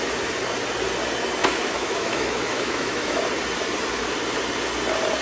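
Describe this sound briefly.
Robot vacuum cleaners, a Pure Clean one close by, running over a concrete floor: a steady whir of suction fans and spinning side brushes.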